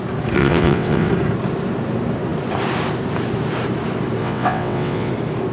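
Soft handling noises as fabric is lined up against a serger's presser foot, then about a second before the end the serger's motor starts and runs with a steady hum as it begins to stitch and trim the seam edge.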